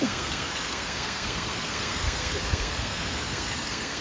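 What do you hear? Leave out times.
Heavy rain pouring down in a steady hiss.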